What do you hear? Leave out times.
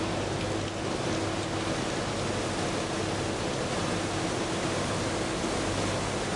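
Steady rushing noise of a river cruise boat under way, with a constant drone from its engine running beneath it.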